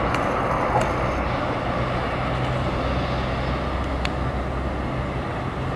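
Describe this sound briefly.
JR West 500-series Shinkansen trainset departing a station, its running noise and a low steady hum slowly fading as it pulls away.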